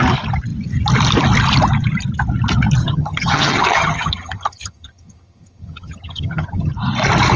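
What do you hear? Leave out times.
Sea water sloshing and lapping against the hull of a small outrigger boat in irregular bursts, over a low rumble.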